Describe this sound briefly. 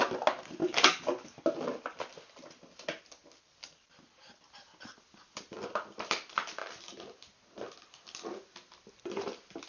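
Irish Water Spaniel puppy playing with toys and a plastic bottle: irregular bouts of scuffling, chewing and crinkling noises, broken by short pauses.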